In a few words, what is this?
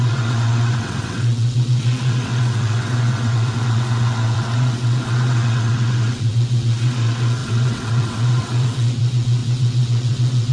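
belt grinder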